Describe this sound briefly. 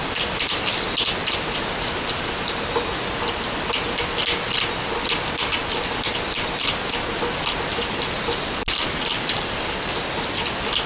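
European hedgehog crunching dry kitten biscuits from a bowl.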